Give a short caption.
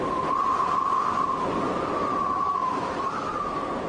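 Small quadcopter drone's propellers whining as it flies, a steady high hum whose pitch drifts slightly up and down.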